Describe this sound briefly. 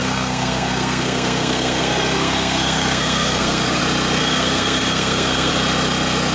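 Small petrol engine of a Chinese 3 kW inverter generator.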